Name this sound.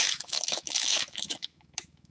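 foil wrapper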